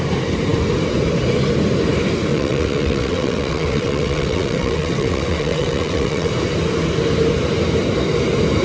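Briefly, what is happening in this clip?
Freight train hauled by a Class 66 diesel locomotive passing through without stopping.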